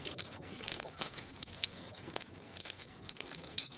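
Irregular light clicks and crackles of pine cones, twigs and binding wire being handled as they are wired together into a garland.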